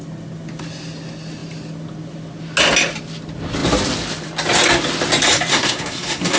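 A metal utensil knocking and scraping against a pot and plate while mashed potato is scooped and served. After a quiet start there is a sharp clatter about two and a half seconds in, followed by a run of scrapes and clinks.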